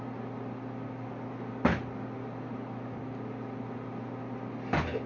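Two sharp thuds about three seconds apart: a plastic water bottle flipped and landing on a wooden table. A steady low hum from a household appliance runs underneath.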